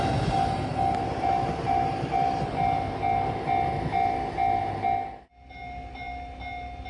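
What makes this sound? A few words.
crossing alarm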